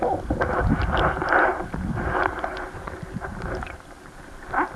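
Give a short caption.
Muffled sound of seawater heard by a camera held underwater: irregular gurgling and sloshing, with scattered knocks of water and handling against the camera, and little or nothing in the upper range.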